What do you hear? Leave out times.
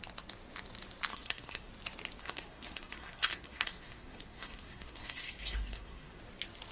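Trading cards and their plastic packaging handled by hand.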